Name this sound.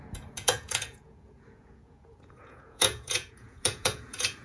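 pull-chain switch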